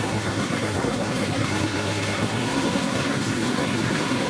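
Swapped BMW engine being started, turning over steadily but unable to keep running because the car has no fuel in the tank.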